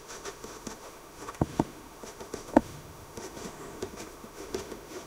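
Pen writing on paper, faint scratching strokes with a few light ticks of the pen tip about one and a half and two and a half seconds in.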